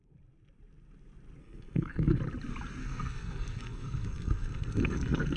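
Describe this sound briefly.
Scuba diver breathing through a regulator underwater: hissing inhalations alternating with long rushes of exhaled bubbles in a slow, repeating cycle.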